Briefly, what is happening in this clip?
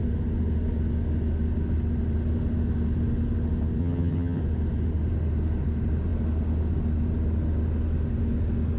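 High-wing light aircraft's engine and propeller running steadily in cruise, heard from inside the cabin as a constant loud hum with a few fixed low tones.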